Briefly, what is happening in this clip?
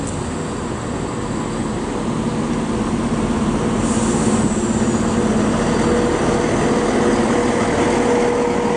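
ScotRail Class 170 Turbostar diesel multiple unit at the platform.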